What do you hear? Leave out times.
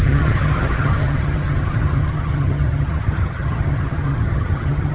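Road traffic: cars passing over a steady low rumble.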